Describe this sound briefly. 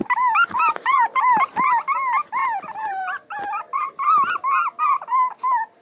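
A litter of young puppies whimpering and squeaking.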